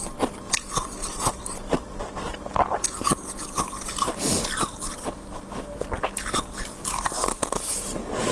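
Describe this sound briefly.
Close-up crunching and scraping of thick freezer frost as a spoon digs into it: a dense, uneven run of small crisp crackles.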